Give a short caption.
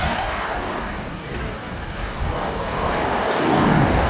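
Small waves breaking and washing up a sandy beach.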